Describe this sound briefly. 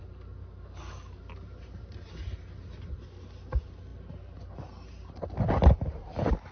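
Plastic toy garbage truck parts and toy cans being scraped and rubbed by hand on the floor, in irregular bursts.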